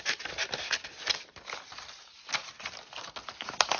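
A rapid, irregular run of short, sharp clicks and taps, some louder than others.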